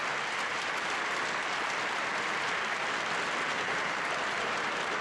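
Studio audience applauding: a steady round of clapping.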